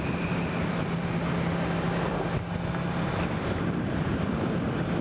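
Yamaha MT-10's crossplane inline-four engine running steadily at cruising speed, with heavy wind rush on the microphone. The steady engine note weakens a little past halfway.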